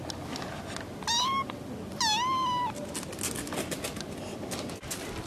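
Kitten meowing twice, two high-pitched calls about a second apart, the second one longer and dipping before it levels off.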